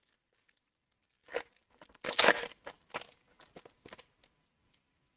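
Foil hockey card pack wrapper being torn open and crinkled by hand, in a few short rips and rustles from about one to four seconds in.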